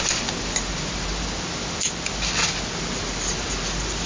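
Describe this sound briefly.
Small fly-tying scissors cutting a clump of elk hair.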